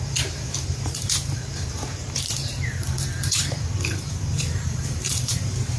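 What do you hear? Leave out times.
Cooked blue crab shell being cracked and picked apart by hand while eating: quiet, scattered sharp cracks and clicks, about eight of them, over a faint steady low hum.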